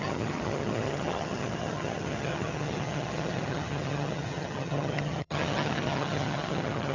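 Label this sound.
car engine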